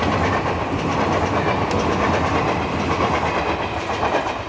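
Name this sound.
passenger train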